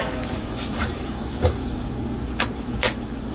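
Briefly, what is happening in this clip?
Slotted metal spoon clinking and scraping against a steel wok and a plastic food container as stir-fried noodles are scooped out. Scattered sharp clicks.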